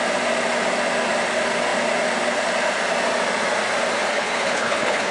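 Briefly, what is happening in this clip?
Hand-held hair dryer running steadily, blowing hot air into a crumpled hollow EVA plastic goose decoy to warm and soften it so it expands back into shape; an even rush of air with a steady motor hum.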